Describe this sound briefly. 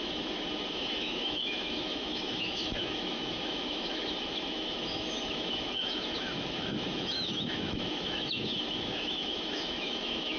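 Outdoor pond ambience from a live wildlife-cam microphone: scattered short bird chirps and calls over a steady high-pitched background hum.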